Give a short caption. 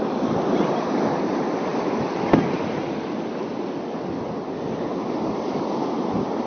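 Waves washing against the shore, a steady rushing wash with wind buffeting the microphone.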